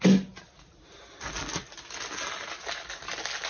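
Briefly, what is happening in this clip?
Plastic packaging of diamond-painting drill bags crinkling and rustling as it is handled.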